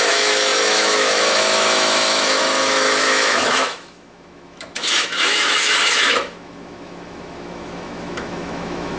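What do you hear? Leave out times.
Cordless drill boring through the sheet-metal base pan of a window air conditioner to enlarge a drain hole.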